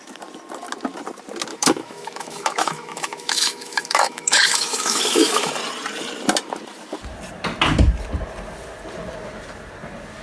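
Cat litter box being cleaned out, played back sped up five times: rapid clicks and rattles of scooped litter, with a rushing hiss in the middle. A dull thump about seven and a half seconds in.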